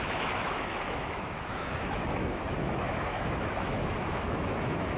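Strong wind buffeting the microphone over choppy lagoon water, with a steady rush of small waves.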